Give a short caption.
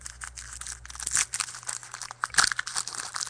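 A trading-card pack wrapper being torn open and crinkled.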